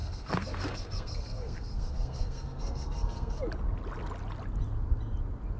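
A hooked carp splashes at the water's surface right at the start, then a bird twitters in a quick run of high chirps for about three seconds, over a steady low rumble.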